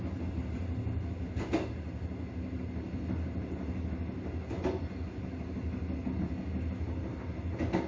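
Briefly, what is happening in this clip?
Passenger train running at speed, heard from the rear of the train.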